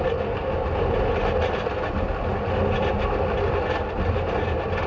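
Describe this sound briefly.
Intamin steel roller coaster train hauled up its cable lift hill: a steady mechanical whirr and rumble with a humming tone, heard from a camera mounted on the train.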